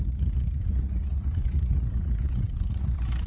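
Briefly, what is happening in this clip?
Narrow-gauge train led by a small diesel locomotive running past with its coaches, a low engine and wheel rumble that grows louder as it approaches.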